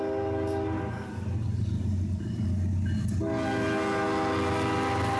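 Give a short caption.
Norfolk Southern diesel freight locomotive's air horn sounding a chord of several notes in two long blasts.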